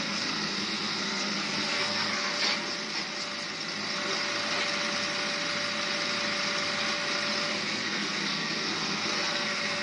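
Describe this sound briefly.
Wheeled excavator's diesel engine running under load while the boom and bucket dig, with a thin steady tone that comes and goes over the engine noise.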